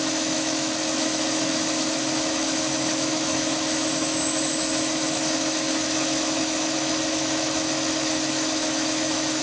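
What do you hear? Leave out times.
Chinese mini lathe running steadily while a 5 mm solid carbide blue nano boring bar cuts a bore in 316 stainless steel: an even machine hum with a constant high whine over it.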